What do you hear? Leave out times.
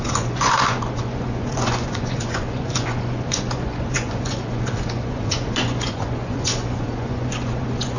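Close-miked mouth sounds of someone eating fried chicken: wet chewing, lip smacks and small crunchy clicks, scattered at an uneven pace. A steady low hum runs underneath.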